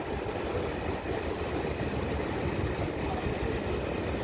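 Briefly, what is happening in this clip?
Electric-hauled freight trains rolling past on the tracks with a steady rumble and wheel noise.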